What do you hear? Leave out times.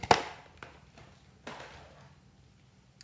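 Small plastic beads rattling and dropping onto a glass dish of slime base.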